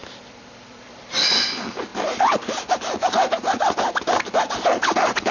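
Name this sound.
fabric rubbing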